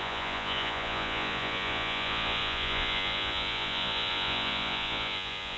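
Motor and propeller of a radio-controlled scale autogyro whining in flight, the pitch dipping slightly in the second half as it passes and moves away, over a steady rushing noise.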